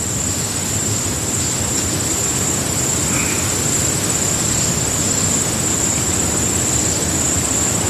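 Insects trilling steadily on one high pitch, over a faint low crackle.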